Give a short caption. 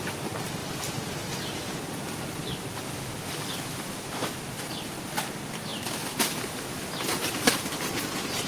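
Outdoor ambience.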